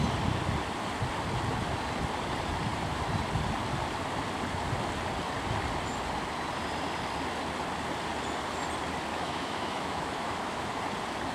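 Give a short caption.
Creek water rushing steadily over rocks.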